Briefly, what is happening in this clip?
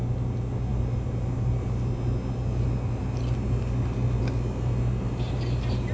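Steady low mechanical hum of background machinery.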